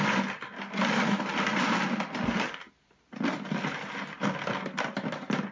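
Felt-tip markers clattering and rattling inside a plastic 5-gallon bucket as it is shaken and rummaged through, in two bouts with a short pause about halfway.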